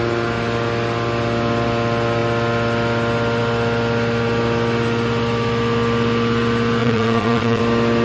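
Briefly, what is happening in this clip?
Steady, many-toned hum of the hydraulic metal baling line's motors and pumps running.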